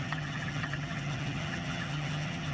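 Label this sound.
outboard motor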